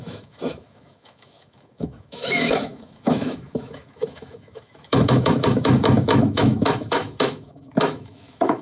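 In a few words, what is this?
cordless drill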